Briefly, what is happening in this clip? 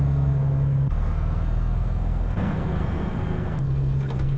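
Semi truck's engine running under way, heard from inside the cab: a steady low drone that changes abruptly a few times.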